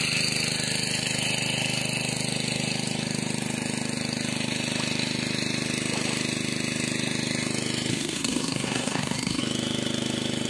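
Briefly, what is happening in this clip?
Greaves MK 20 kerosene/diesel pump set's small engine running steadily under load, with water gushing out of the pump's outlet and splashing onto the ground as a wavering hiss over the engine.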